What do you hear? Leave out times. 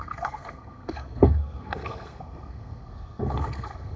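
Kayak paddling: a double-bladed paddle dipping and pulling through river water.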